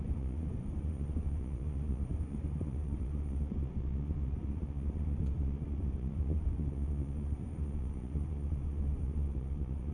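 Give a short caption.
Steady low rumble of a car cruising at expressway speed, heard from inside the cabin: road and tyre noise with the engine beneath it.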